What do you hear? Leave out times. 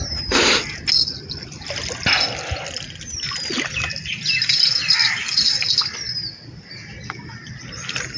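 Birds chirping, with a high insect buzz that swells and fades several times.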